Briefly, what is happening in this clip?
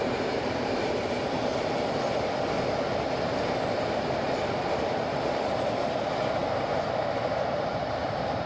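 Passenger coaches passing close at speed, their wheels on the rails giving a loud, steady noise with a high-pitched hiss.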